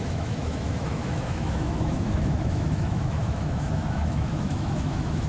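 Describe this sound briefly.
Miniature park ride train running along its narrow track: a steady low rumble.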